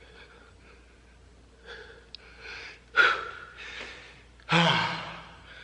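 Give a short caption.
A man breathing hard and gasping for air, out of breath from an exhausting run of push-ups and pull-ups.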